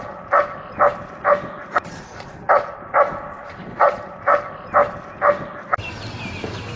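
A dog barking in a steady run, about two barks a second with brief gaps, stopping about six seconds in, where it gives way to steady open-air background noise.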